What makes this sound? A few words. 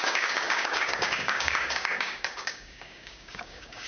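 audience applause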